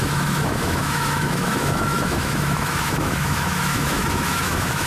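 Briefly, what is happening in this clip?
A small passenger boat's engine running under way with a steady low hum, and water rushing past the hull.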